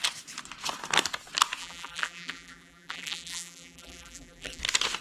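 A square of colored origami paper being folded and creased by hand: irregular rustling and crinkling strokes as each fold is pressed flat.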